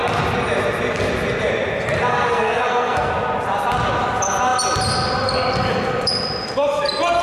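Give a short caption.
Basketball game in a large gym: a ball bouncing on the hardwood court among players' voices calling out, all echoing through the hall.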